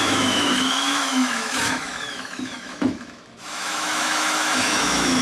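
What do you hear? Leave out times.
Drill press boring through sheet steel: a steady motor hum under a bit squealing in rising and falling pitch.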